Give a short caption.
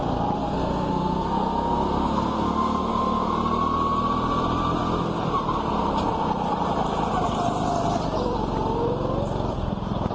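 Small single-cylinder go-kart engine heard from the driver's seat.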